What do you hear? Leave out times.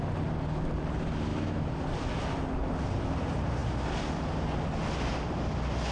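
Wind buffeting the microphone over the wash of waves and a boat wake, with the low, steady drone of a passing motor yacht's engines underneath.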